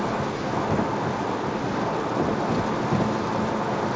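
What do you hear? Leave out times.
Interior noise of an Audi Q3 2.0 TDI cruising at about 120 km/h: a steady rush of tyre and wind noise over a low, even drone from the four-cylinder diesel engine.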